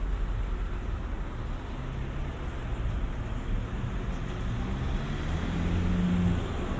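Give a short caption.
A car passing on a city street.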